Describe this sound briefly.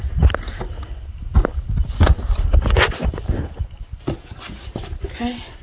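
Cardboard product box being lifted and turned over by hand.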